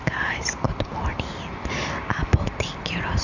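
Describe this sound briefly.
A woman whispering close into a microphone, with many small wet clicks of the lips and tongue scattered through the breathy whisper.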